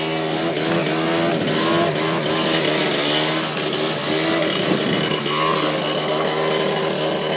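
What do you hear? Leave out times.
Small electric ride-on bike motor whining, its pitch wavering up and down with speed, over steady wind and rumble from riding across grass and gravel.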